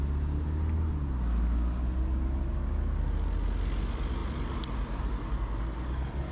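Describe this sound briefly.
Road traffic: cars driving along a street, with a heavy steady low rumble and one engine rising in pitch as it passes.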